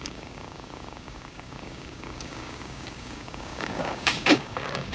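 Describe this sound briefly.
Cat being stroked in a lap, purring faintly.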